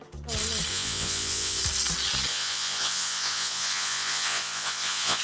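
Raw bacon strips sizzling in a hot oiled frying pan, a loud steady sizzle that starts suddenly about half a second in as the strips go into the pan.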